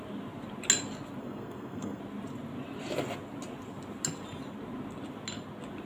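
Chopsticks and dishes clinking lightly: a few separate taps, the sharpest about a second in.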